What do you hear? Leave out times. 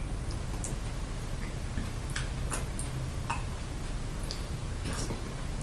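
A person eating lightly salted herring and fried potatoes with a fork: scattered short, sharp clicks and wet smacks of chewing and cutlery, over a steady low hum.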